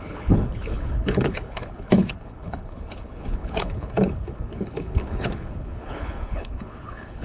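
Irregular knocks and clatter of fishing gear against a plastic fishing kayak's hull and deck, over a steady low rumble of wind and water.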